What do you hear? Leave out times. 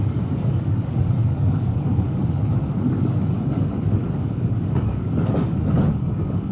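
Passenger train running along the line, heard from an open carriage window: a steady rumble of wheels on rail.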